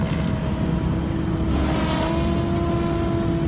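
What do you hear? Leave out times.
Compass 7HV electric RC helicopter with a Scorpion motor and 690 mm blades in flight. Its motor and gear whine runs steadily over the rotor blade noise, shifting in pitch and swelling each time it sweeps past, several times over.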